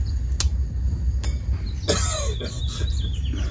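Two light metallic clicks, then a short scratchy scraping as a snap ring is worked out of its groove on the air can of a Fox Float X2 rear shock.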